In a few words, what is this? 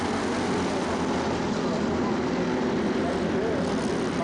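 go-kart engine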